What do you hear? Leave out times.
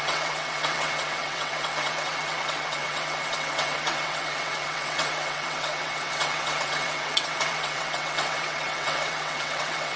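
Steady background hum and hiss of room noise, with a thin steady high-pitched whine and a few faint light clicks.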